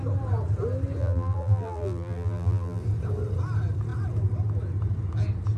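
A field of Hobby Stock race cars rumbling at low speed on a parade lap, a steady low engine drone. A PA announcer's voice over the track loudspeakers runs through the first half.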